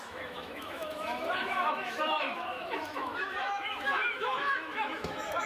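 Several indistinct voices of footballers and spectators talking and calling out over one another at a small amateur football ground, with one dull thump near the end.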